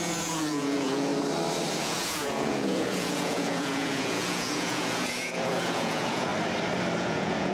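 A pack of dirt bikes riding away down the road, many engines revving at once. Their pitches rise and fall, overlapping.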